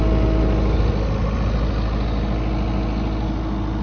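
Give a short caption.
Isuzu diesel engine of a John Deere 135C excavator idling steadily, heard up close at the engine compartment.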